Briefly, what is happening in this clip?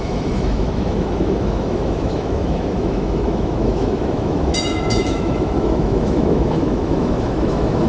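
A Hong Kong Light Rail train pulling out and running past on curved track, its wheels and motors rumbling steadily.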